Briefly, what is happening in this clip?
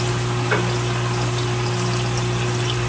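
Aquarium filter running: a steady trickle and splash of water over a constant low electrical hum from the pump, with two small ticks.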